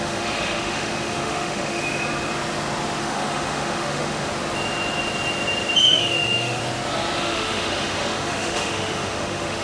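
BTS Skytrain electric metro train running at the station: a steady hum with a few fixed tones, and high wheel squeals that come and go several times.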